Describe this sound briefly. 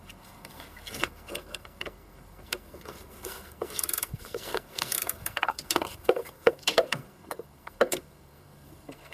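Hand tool clicking and clinking against metal in irregular bursts with short pauses, as the mounting bolts of a car's auxiliary drive belt plastic cover are undone.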